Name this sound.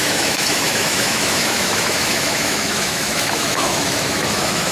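water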